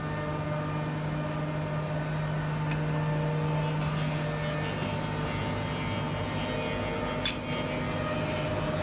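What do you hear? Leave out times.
Reignmac RMM723L four-sided moulder running and profiling rosewood: a steady machine hum with the hiss of the cutter heads in the wood, broken by a few sharp clicks.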